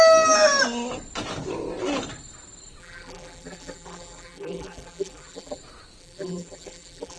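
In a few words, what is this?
rooster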